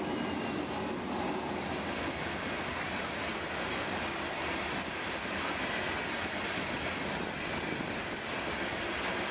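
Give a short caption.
Freight train passing close.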